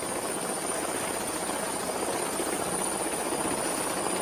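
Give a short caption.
Helicopter rotor and turbine sound, with a high steady whine over the rotor noise.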